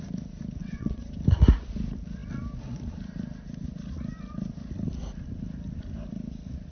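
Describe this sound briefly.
Bengal cats purring steadily while the kittens nurse.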